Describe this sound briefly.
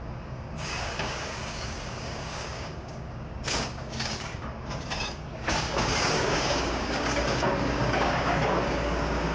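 Dishes and utensils clattering and knocking at a commercial kitchen dish station, over a steady machinery hum.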